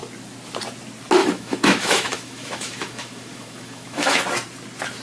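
Handling noises from items and packaging being taken out of a cardboard subscription box: a few sharp knocks and clicks, the loudest about one and a half seconds in, and a brief rustle near the end.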